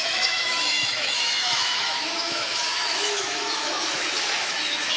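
Arena crowd noise as a steady murmur, with a basketball being dribbled on the hardwood court and faint voices from the court. Commentary resumes right at the end.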